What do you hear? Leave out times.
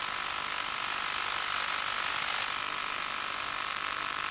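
Hissing static from an analog FPV video receiver's audio.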